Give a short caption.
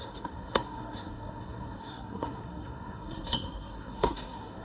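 Tennis ball hit back and forth in a baseline rally on a hard court.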